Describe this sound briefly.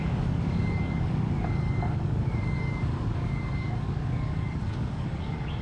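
Steady low rumble of street traffic.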